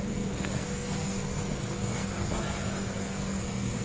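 Steady low hum with a faint hiss, constant throughout with no distinct events: background room noise.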